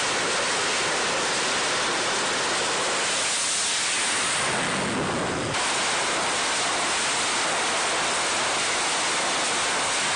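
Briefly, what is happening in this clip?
F-35C Lightning II's Pratt & Whitney F135 turbofan running, a loud, steady rush of jet noise.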